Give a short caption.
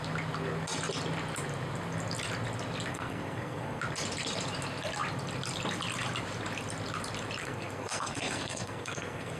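Water squirted from a hand spray bottle onto a plaster fossil-dig block in a glass baking dish, with irregular dripping and small splashes. A few sharper squirts stand out.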